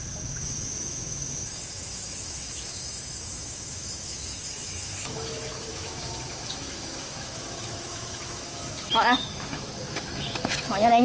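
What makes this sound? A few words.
rooster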